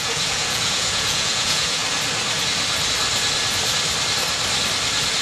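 Air-cooled VW Beetle flat-four engine, set going suddenly with the key and then running on steadily, while the initial ignition timing of its new distributor is still unset.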